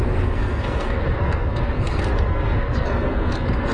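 Wind rushing over the microphone of a mountain biker's camera while riding, with tyre noise and a few small clicks and rattles from the bike.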